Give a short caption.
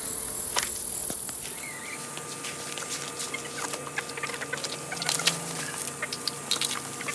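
Backyard chickens pecking at a pile of food on the ground: many small quick taps, with soft clucking.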